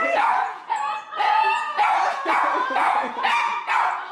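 Women shrieking and squealing in excited, emotional reaction, a rapid run of short high-pitched cries with a brief lull about a second in.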